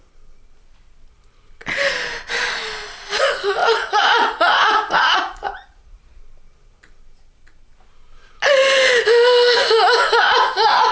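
A woman's wordless, high-pitched vocal outbursts, twice: first a run of short broken pulses about one and a half seconds in, then a long wavering cry near the end.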